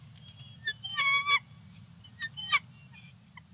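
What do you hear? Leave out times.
Bald eagle squee calls.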